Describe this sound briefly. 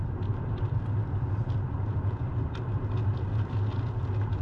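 Steady low rumble of wind and road noise on a GoPro's microphone during a bicycle ride.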